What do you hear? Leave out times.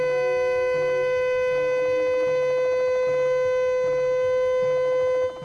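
Conch shell (shankh) blown in one long steady note.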